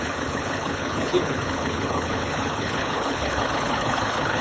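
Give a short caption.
An engine idling steadily.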